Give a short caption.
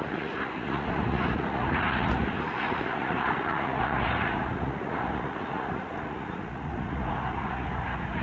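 Bombardier CRJ-900's twin rear-mounted General Electric CF34 turbofans landing.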